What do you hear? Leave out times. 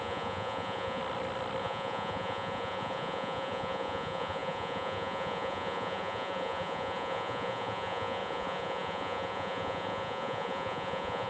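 DC 775 electric motor of a radio-controlled model boat driving its four-blade stainless propeller, heard from on board.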